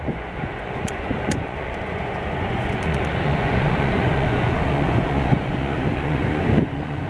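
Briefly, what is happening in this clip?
Four Rolls-Royce Trent 970 turbofans of an Airbus A380-841 running as the airliner turns onto the runway.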